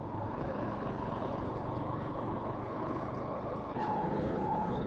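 Honda X-Blade single-cylinder motorcycle riding, its engine mixed with wind rush. About four seconds in, as it slows into stopped traffic, vehicle horns start honking in repeated short blasts at several pitches.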